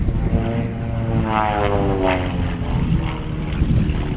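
Propeller engine of an aerobatic airplane running overhead, its note sweeping up and then down in pitch about halfway through, over a steady low rumble.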